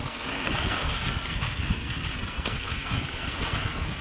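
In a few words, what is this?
wind noise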